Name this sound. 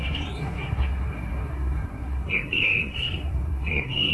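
bird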